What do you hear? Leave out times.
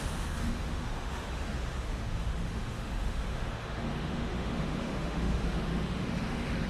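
Road traffic.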